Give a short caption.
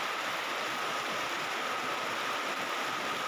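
Steady rain falling, an even hiss with a steady high-pitched tone running through it.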